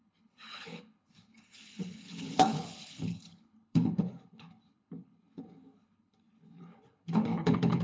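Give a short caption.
Kitchen tap running into a stainless-steel sink in a few short spells, with knocks and clatter of utensils against the sink.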